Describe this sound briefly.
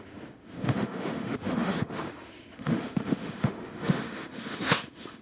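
Handling noise from a phone camera being picked up and carried: irregular rustling and scraping as the microphone rubs against cloth.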